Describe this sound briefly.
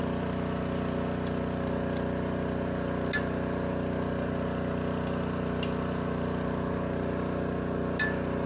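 A small engine runs steadily.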